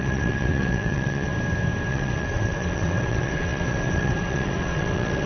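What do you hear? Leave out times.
Steady engine rumble with a constant high-pitched whine over it.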